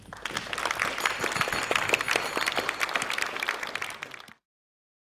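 Audience applauding at the end of a talk, building over the first half second and then cut off suddenly about four and a half seconds in.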